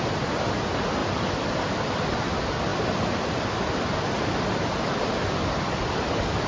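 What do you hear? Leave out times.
Steady, even rushing of flowing river water, unchanging throughout.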